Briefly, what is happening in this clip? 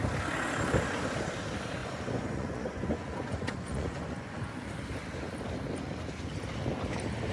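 Street traffic on a wet road heard while riding along: a steady haze of passing cars and tyres with scattered knocks.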